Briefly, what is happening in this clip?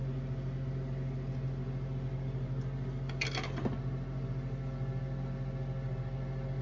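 Wooden spatula stirring in a stainless steel skillet, a few light knocks on the metal.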